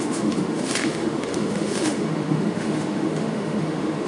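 Clear plastic packaging crinkling and rustling as it is handled, with a few sharper crackles about one and two seconds in.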